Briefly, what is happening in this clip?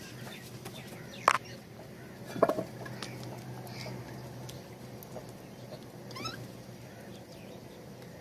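House crows calling and pecking at clay feeding bowls, with a few sharp knocks of beak on clay.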